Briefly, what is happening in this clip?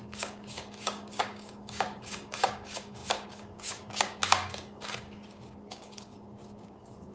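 A tarot deck being hand-shuffled.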